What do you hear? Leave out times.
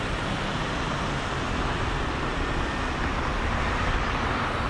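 Road traffic: cars driving over a level crossing and passing, over a steady low engine hum.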